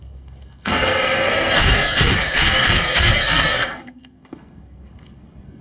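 Brushless motors of a 6S FPV quad spinning at idle close to the camera: a dense whirring whine that starts abruptly about half a second in, wavers slightly in pitch, and cuts off about three seconds later.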